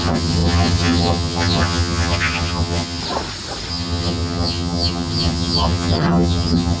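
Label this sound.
bird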